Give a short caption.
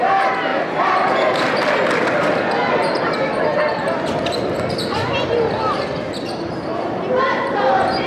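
A basketball being dribbled on a hardwood gym floor during live play, over steady crowd chatter in a large, echoing gym.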